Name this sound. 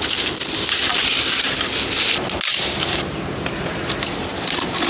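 insect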